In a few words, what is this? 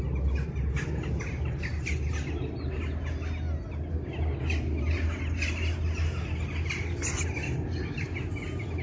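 birds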